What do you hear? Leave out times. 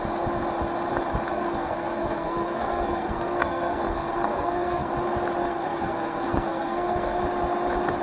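Electric scooter riding at a steady cruising speed: the motor gives a constant whine over the rumble of the tyres and road.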